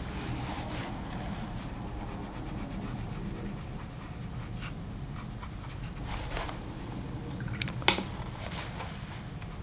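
Round watercolor brush stroking and dabbing on paper: a soft, scratchy rubbing in short strokes over a steady low hum, with one sharp click about two-thirds of the way through.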